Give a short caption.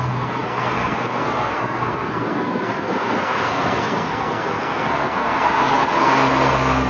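Road traffic: car engines running and passing over a steady rush of road noise.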